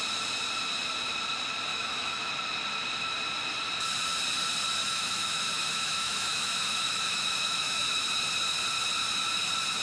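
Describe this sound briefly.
B-2 Spirit bomber's four General Electric F118 turbofan engines idling.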